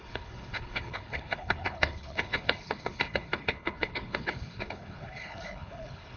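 A rapid run of about two dozen sharp taps, roughly five to six a second, from a bricklayer's trowel tapping clay bricks down into fresh mortar; the taps stop about two-thirds of the way through.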